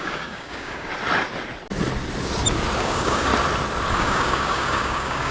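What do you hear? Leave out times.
Wind rushing over the microphone and skis hissing over snow as a skier moves.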